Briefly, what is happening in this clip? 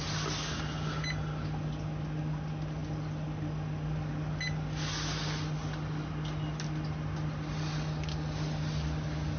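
A GE side-by-side refrigerator running with a steady low hum and a fainter overtone above it. A few brief rustles come and go over the hum.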